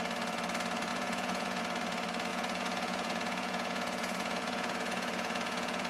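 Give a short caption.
Film loop projector running: a steady mechanical whirr with a fast, even chatter from the film advance and a constant motor hum.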